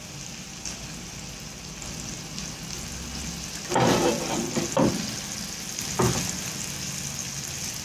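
Hot oil sizzling steadily in a wide pan as masala-coated surmai (seer fish) steaks are laid in to shallow-fry, with three sharper, louder bursts in the second half.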